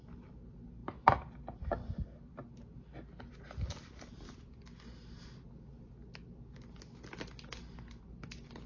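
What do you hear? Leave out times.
Packaging handled by hand: a cardboard gift box opened and a clear plastic bag and wrapping crinkled and rustled, with scattered taps and clicks.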